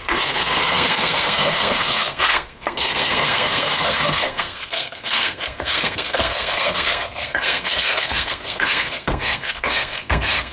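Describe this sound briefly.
Sandpaper rubbed by hand over a fiberglass rocket coupler tube, scuffing its outside so the switch band's epoxy will grip. Long stretches of steady scraping, broken by short pauses.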